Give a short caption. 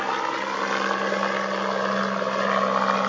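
Bell 47G2 helicopter with a Lycoming piston engine flying past overhead, its rotor and engine sound sweeping in pitch as it passes.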